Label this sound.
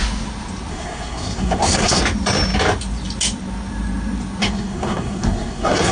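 plastic parts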